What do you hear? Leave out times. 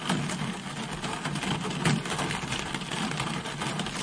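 Rain falling on a car: a dense, steady patter of drops that does not let up.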